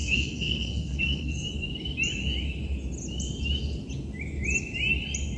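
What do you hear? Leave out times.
Dawn chorus of wild birds: quick runs of repeated high chirping notes, one after another, over a steady low background rumble.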